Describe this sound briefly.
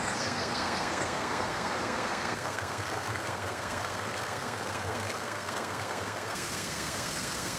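Mountain stream rushing over rocks and small waterfalls, a steady rush of water whose tone and loudness change abruptly several times from shot to shot.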